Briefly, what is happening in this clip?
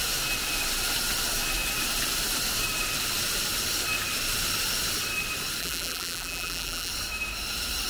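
Insect chorus.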